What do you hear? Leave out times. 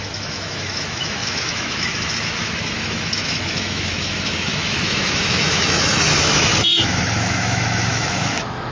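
A road vehicle passing close by.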